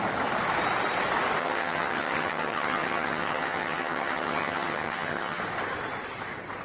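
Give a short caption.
Arena audience applauding.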